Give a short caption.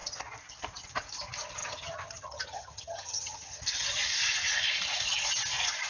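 Banana-pith omelette frying in hot oil in a wok over a wood fire: a steady sizzle with scattered sharp crackles.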